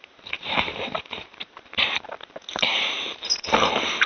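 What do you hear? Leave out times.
Close-up chewing and biting into a large sesame-seed hamburger: wet, irregular mouth noises in short bursts with brief pauses.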